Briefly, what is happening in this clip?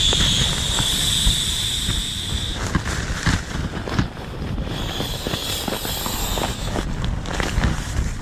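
Inflatable sleeping mat being pressed and rolled flat to deflate: crinkly nylon rustling and crackling throughout.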